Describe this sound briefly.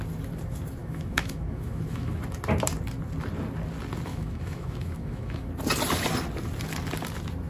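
Hands squeezing and crumbling dry pink dyed-and-dried blocks and their powder: soft, scattered crunching and crackling.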